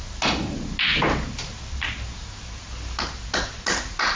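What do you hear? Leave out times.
Snooker shot: the cue tip strikes the cue ball, the cue ball knocks into the balls with a sharp click and a few fainter clicks follow.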